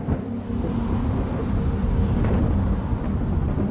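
Thunder: a sudden crack a third of a second in, then a low rolling rumble that builds to its loudest about two and a half seconds in and carries on.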